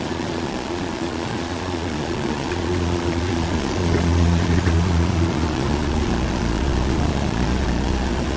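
Shallow stream water rushing steadily over stones, with a low rumble that swells from about two and a half seconds in and holds to the end.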